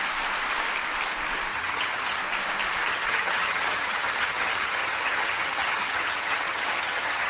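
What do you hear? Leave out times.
A large audience applauding, a dense, even clatter of many hands with a few sharper individual claps standing out.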